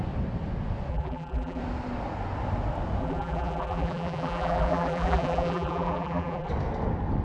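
Wind rumbling on the microphone of a camera riding on a bicycle, with a road vehicle passing: its noise swells to its loudest about four and a half seconds in and fades by about seven.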